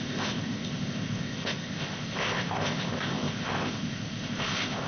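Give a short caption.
Goats feeding on cut grass in their pen, with scattered knocks and rustles, some of them several in quick succession, under a steady low mechanical hum.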